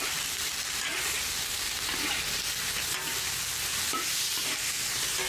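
Goose pieces sizzling in a black iron wok as a metal spatula stir-fries them, the spatula scraping and clacking against the wok several times. A quick stir-fry before stewing.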